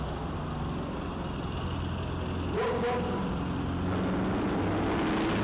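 Diesel engine of a truck tractor unit running loudly as it drives along the circuit, with a short sharp blast about three seconds in and the engine louder from about four seconds on.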